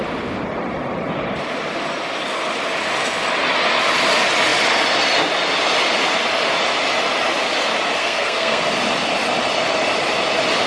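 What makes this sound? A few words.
freight train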